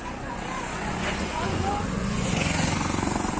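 A bus engine running close by, a low steady rumble that grows a little louder about halfway through, with faint voices over it.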